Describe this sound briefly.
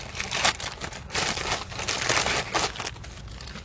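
A plastic courier pouch being torn open and handled, with irregular crinkling and crackling of the plastic and bubble wrap as the parcel is unpacked.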